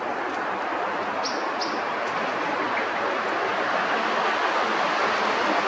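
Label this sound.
outdoor ambience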